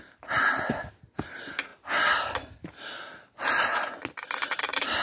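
A hiker breathing hard while climbing a steep rock path: heavy breaths about every one and a half seconds. Between them come footsteps scuffing on rock and grit, with a quick run of clicks near the end.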